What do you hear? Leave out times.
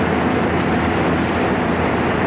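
Swaraj 8100 combine harvester with an SMS straw-chopping attachment running under load while harvesting, a loud, steady mechanical noise of engine and threshing machinery that holds even throughout.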